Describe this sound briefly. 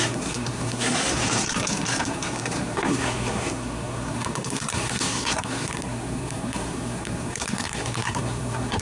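Old General Electric electric motor running with a steady low hum, under scattered sharp clicks, taps and rustling.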